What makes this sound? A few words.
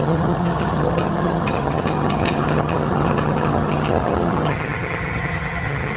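tractor engine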